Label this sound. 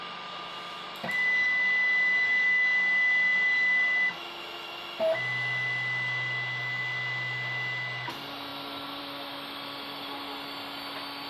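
3D printer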